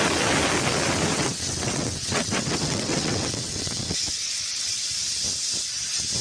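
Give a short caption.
Pressure cooker whistling.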